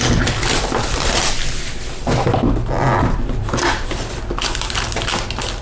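Trading-card packs and cards being handled: faint, irregular crinkling and rustling of pack wrappers and cards.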